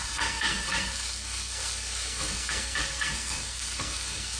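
Cauliflower rice with eggs and cheese frying in a pan: a steady sizzle, with repeated scrapes of a spatula stirring it against the pan.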